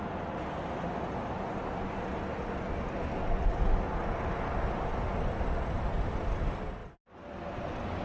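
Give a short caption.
Steady drone of container-terminal machinery, straddle carriers and gantry cranes at work.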